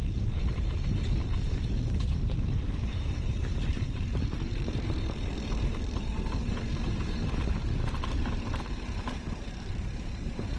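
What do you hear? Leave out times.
Steady wind rumble on the camera microphone with the hiss and rattle of a mountain bike's tyres rolling over a dirt single track while riding.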